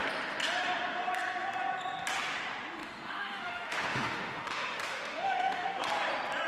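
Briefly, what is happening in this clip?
Ball hockey play on a hardwood gym floor: sharp clacks of sticks and the ball hitting the floor and each other, with players' voices calling out, echoing in the hall.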